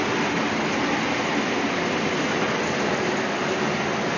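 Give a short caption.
Copper-aluminium radiator recycling machinery running: a loud, steady mechanical din with a constant hum underneath.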